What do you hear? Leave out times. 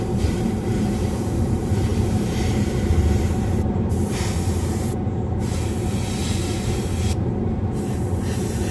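Gravity-feed airbrush spraying paint, a steady hiss of air and paint that stops for a moment several times as the trigger is released, over a constant low machine hum.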